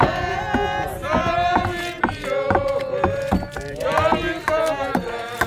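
Congregation singing a hymn in long held notes, with sharp percussive hits, about two to three a second, keeping an uneven beat under the voices.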